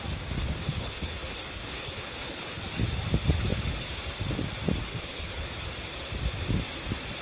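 Steady rush of a double waterfall, two streams falling about 17 m into a rocky pool, with uneven low rumbles rising through it, strongest about two and a half to three and a half seconds in and near the end.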